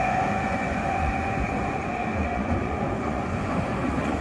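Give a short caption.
Tatra KT4D tram moving off along the street rails, its running noise with a steady whine fading gradually as it draws away.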